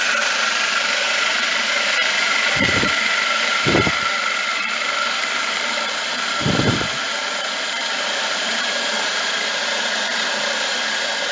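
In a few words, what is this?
milling machine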